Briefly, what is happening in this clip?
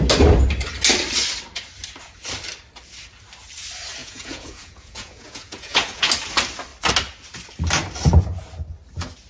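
Handling sounds at a workbench: scattered clicks, knocks and rustles as a steel tape measure is drawn out along plastic drip tubing.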